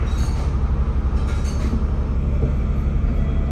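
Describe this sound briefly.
City bus under way, heard from inside the cabin: a steady low engine and drivetrain drone with small rattles and clicks from the body.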